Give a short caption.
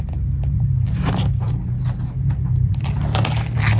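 Paper pages of a booklet being turned and handled, rustling several times.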